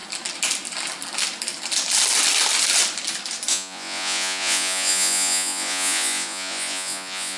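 Plastic snack bag crinkling as it is handled and opened. Chocolate chips are then poured from it into a bowl, the small hard pieces rattling as they drop in.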